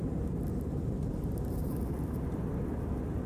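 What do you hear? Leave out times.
Steady low roar inside the cabin of a jet airliner in cruise: engine and airflow noise.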